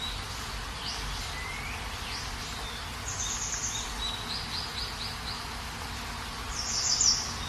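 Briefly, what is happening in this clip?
Steady rain with birds chirping over it.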